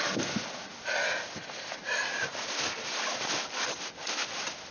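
A person breathing hard in short, irregular gasps, out of breath from climbing a stone wall.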